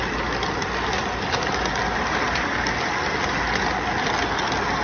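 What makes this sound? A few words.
toy train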